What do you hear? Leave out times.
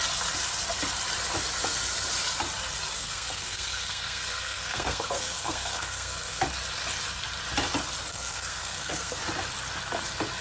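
Chicken pieces sizzling as they fry in oil and spice paste, the sautéing (kosha) stage of a curry. A wooden spatula stirs them in a square pan, knocking against the pan a few times.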